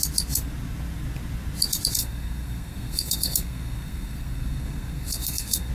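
Computer mouse double-clicking four times, each a quick cluster of sharp clicks, as folders are opened one after another.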